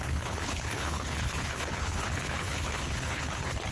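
Rain falling on an umbrella held overhead: a dense, steady spatter of many small drop ticks over a low rumble.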